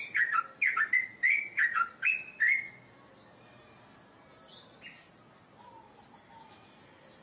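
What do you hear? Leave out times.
Caged yellow-vented bulbul (trucuk) singing.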